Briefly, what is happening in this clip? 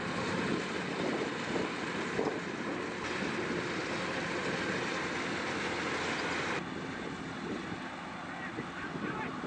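Kubota DC-105X rice combine harvester running under load as it cuts and threshes rice: a steady mechanical drone from its diesel engine and threshing works.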